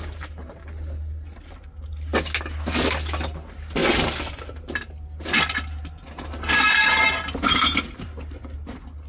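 Hard objects clattering and knocking together in about five separate crashes, the loudest about seven seconds in with a brief ringing.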